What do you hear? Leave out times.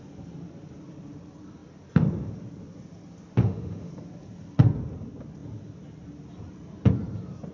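Aerial firework shells bursting: five sharp booms at uneven intervals, each trailing off in a short rolling echo.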